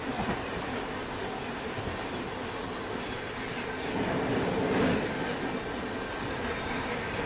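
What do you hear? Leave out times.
Double-decker express train running on the rails.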